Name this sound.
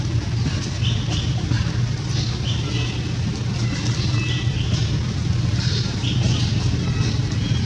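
engine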